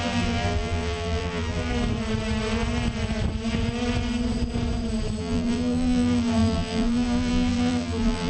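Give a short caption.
DJI F550 hexacopter's six brushless motors and propellers buzzing in flight, heard from the GoPro mounted on the craft, the pitch wavering up and down as the motors change speed.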